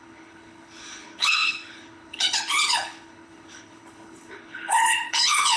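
Timneh African grey parrot vocalizing: one short, loud call about one and a half seconds in, then two runs of pitched chatter, each ending in a falling glide.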